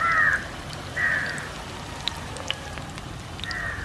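Hot oil sizzling and crackling steadily as unniyappam balls deep-fry in the wells of a cast-iron appam pan. Three brief high-pitched sounds stand out over the sizzle: one at the start, one about a second in, and one near the end.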